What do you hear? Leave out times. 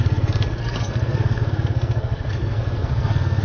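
Motorcycle engine running steadily under way, with light rattling over a rough road.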